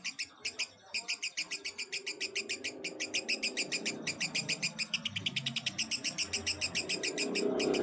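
Lovebird singing its long 'ngekek' chatter: a rapid, unbroken run of shrill, evenly repeated notes with a few brief breaks, growing louder toward the end.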